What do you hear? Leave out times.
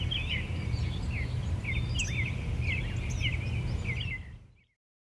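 Small birds chirping and twittering in quick, overlapping short notes over a low steady rumble.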